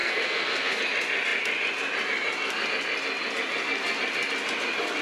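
Lionel O-gauge model train, a Union Pacific Big Boy steam locomotive followed by freight cars, rolling past on three-rail track: a steady rumble of wheels with light clicking.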